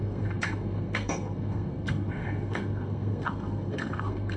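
Close-miked eating of unripe green mango: about eight sharp, crisp clicks, from crunching the firm slices and a fork clinking on the dish, over a steady low hum.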